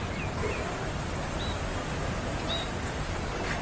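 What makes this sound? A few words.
bird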